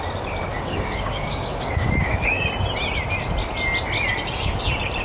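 Several songbirds singing together, a steady run of quick chirps and warbled phrases, over a steady low rumble. A single soft low thump about one and a half seconds in.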